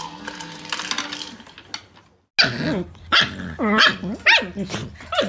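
Dogs barking and growling at each other through crate bars, a husky-type puppy and a ginger dog. A quick run of loud, pitch-bending barks and growly yaps starts about two and a half seconds in, about two a second.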